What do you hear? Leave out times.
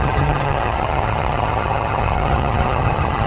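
Pickup truck engine running steadily at low speed and idle, picked up close by a camera on the cab roof, with a light fast ticking over it.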